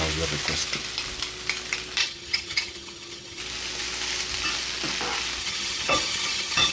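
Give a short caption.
Rice, chicken and vegetables sizzling in a frying pan while being stirred and turned with a utensil, with small scrapes and taps against the pan.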